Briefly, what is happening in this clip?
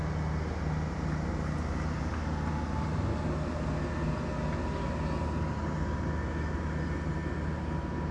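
An engine running steadily with a low hum and a thin steady whine above it.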